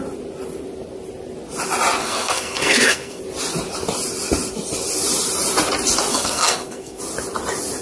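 Cat rubbing and clawing at a corrugated cardboard scratcher: a scratchy rustle of cardboard starting about one and a half seconds in and lasting some five seconds, with a sharp click about a second into it.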